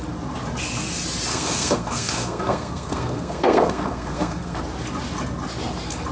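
Steady low hum of a running ceiling fan, with soft rustling as hair is gathered up by hand, a brief hiss about a second in, and a single short knock about three and a half seconds in.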